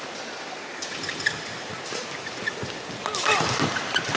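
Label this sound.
crowd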